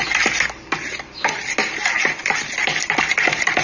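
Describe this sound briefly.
Soft poğaça dough of yogurt, oil and flour being mixed and kneaded by hand in a bowl: a dense run of rapid small wet clicks and crackles.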